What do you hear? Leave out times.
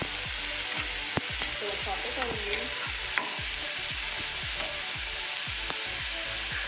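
Onions sizzling in hot oil in a frying pan.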